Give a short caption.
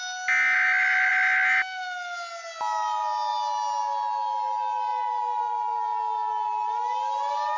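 Emergency Alert System audio.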